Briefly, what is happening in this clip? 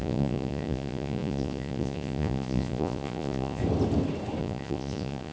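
Thunder rumbling on and off through the rain.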